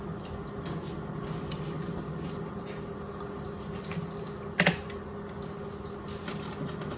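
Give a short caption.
Modified toy washing machine running, its small motor humming steadily while soapy water sloshes and patters in the drum.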